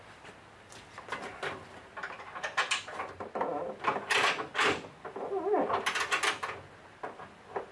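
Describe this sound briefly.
A wrench and bolt hardware clicking and clinking at irregular intervals as a steel L-bracket is bolted onto a chrome truck bumper, some knocks ringing briefly.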